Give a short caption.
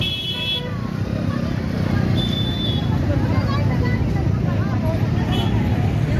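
Busy street crowd chatter with traffic, and vehicle horns tooting several times in short blasts.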